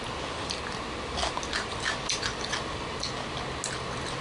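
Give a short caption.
Close-miked crunching and chewing of crisp young tamarind pods, eaten whole with their peel: a steady run of sharp crackly clicks.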